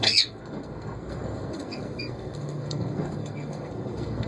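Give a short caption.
Indian ringneck parakeets calling in a breeding cage.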